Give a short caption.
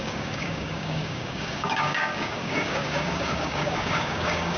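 Pad thai noodles sizzling on a large flat steel pan while metal spatulas scrape and stir.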